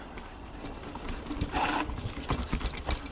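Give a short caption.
Horse's hooves clip-clopping along during a ride, over a steady low rumble.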